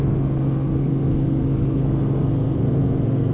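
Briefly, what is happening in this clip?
Robinson R44 helicopter, its six-cylinder Lycoming piston engine and rotors running at a steady, even drone around lift-off.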